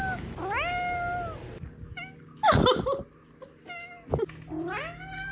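Domestic tabby cat meowing: a string of separate drawn-out meows, each rising then easing down in pitch. The loudest is a short, sharp cry about two and a half seconds in, followed by a brief click.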